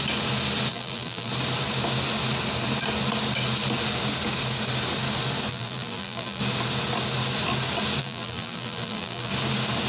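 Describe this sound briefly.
Marinated duck meat sizzling steadily on a hot Korean barbecue grill plate, with scattered clicks of metal tongs against the grate as the pieces are turned.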